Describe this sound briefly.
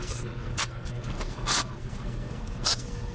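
Masking tape being pulled off the roll in short rips and pressed down by hand, with irregular scraping and a few sharp ticks over a steady low hum.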